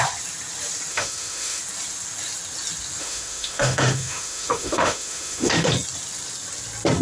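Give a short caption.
Spatula stirring chicken and bitter gourd curry in a frying pan: separate short scrapes and taps against the pan over a faint, steady sizzle.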